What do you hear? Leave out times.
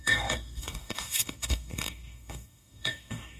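A plastic spatula stirring foam-bead slime in a glass bowl: irregular wet clicks and knocks, with a few clinks that ring briefly where the spatula strikes the glass.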